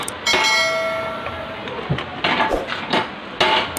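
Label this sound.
hammer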